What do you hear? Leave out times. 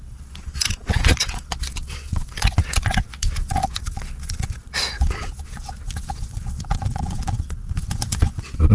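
Screwdriver working the screws out of a Holley 2300 two-barrel carburettor and the parts being handled on the bench: scattered metal clicks, knocks and scrapes, irregular throughout.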